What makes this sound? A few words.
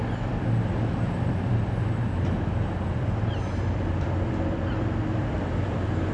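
train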